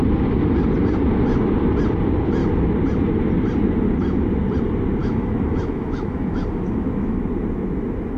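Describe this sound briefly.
Boeing C-17A Globemaster III's four Pratt & Whitney F117 turbofans at takeoff power as it lifts off and climbs away.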